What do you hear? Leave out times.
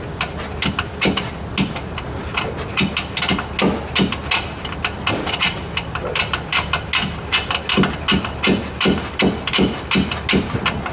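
Ratchet wrench clicking as the bolts of a Haldex coupling filter cover are tightened. The clicks come in short runs.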